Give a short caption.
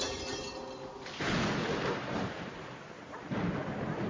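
Thunder.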